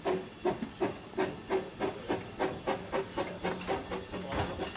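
Narrow-gauge saddle-tank steam locomotive chuffing as it pulls away, about three exhaust beats a second that quicken and fade, over a steady hiss of steam.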